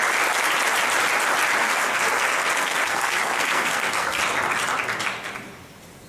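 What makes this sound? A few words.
applause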